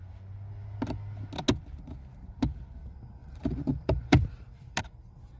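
Scattered clicks and knocks of a screwdriver being fitted into a slotted screw head and worked against the plastic blower motor housing under a car's dashboard.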